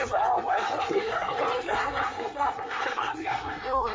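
Several people talking over one another, with no other sound standing out.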